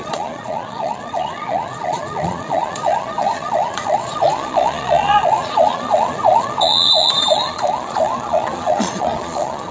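A kabaddi raider's continuous cant, "kabaddi, kabaddi" repeated fast, about four times a second, over crowd noise. It grows louder in the middle, and a brief high whistle-like note sounds about six and a half seconds in.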